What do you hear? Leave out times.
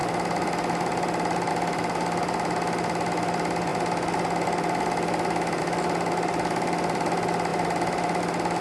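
Steady mechanical whirring and rattle of a Super 8 film projector running, an even drone that does not change.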